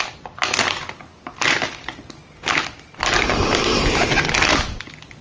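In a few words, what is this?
plastic wrapper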